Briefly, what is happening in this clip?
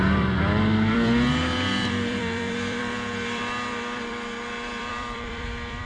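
Snowmobile engine revving up sharply.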